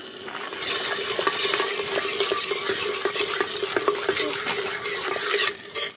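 A metal ladle stirring a bubbling masala gravy in an aluminium pot: a steady sizzling hiss with small scrapes and clinks of the ladle against the pot. The hiss swells about a second in and drops away just before the end.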